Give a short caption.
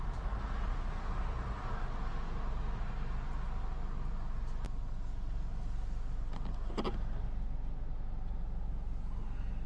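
Car engine idling, heard from inside the cabin as a steady low rumble.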